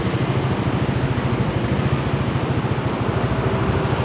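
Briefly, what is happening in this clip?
A motor vehicle engine running steadily with road and wind noise.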